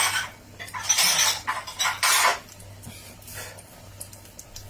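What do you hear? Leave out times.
Bowls and cutlery being set out, giving a scattered series of short clinks and knocks, over a faint steady low hum.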